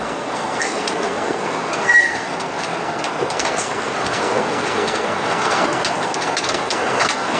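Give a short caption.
Ride noise from an open carriage of a tourist mini road train on the move: a steady rumble with many small rattles and clicks throughout.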